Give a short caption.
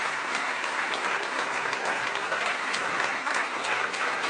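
Audience applauding steadily.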